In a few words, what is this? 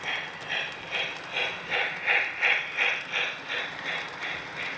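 model train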